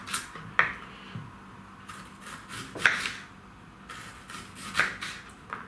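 Kitchen knife slicing a peeled onion into rings on a plastic cutting board: a short crunch through the onion ending in a sharp tap of the blade on the board, about five cuts, spaced irregularly a second or two apart.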